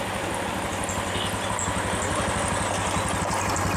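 A small engine idles with a steady low putter that grows louder through the second half.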